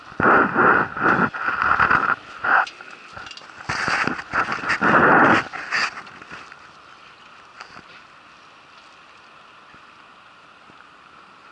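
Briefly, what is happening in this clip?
Water slapping and sloshing against a waterproof camera housing as it bobs at the surface, heard as runs of rapid, irregular knocks with a hollow ring.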